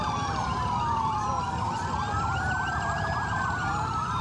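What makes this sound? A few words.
siren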